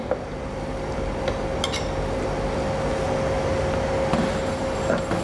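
A metal spoon scraping and clinking against a bowl as minced beef is scooped into a plastic food-processor bowl, a few scattered clicks, the clearest about one and a half seconds in. Under it runs a steady hum with one constant tone.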